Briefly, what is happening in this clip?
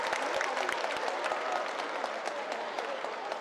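Audience applauding: dense clapping that gradually thins out and grows quieter.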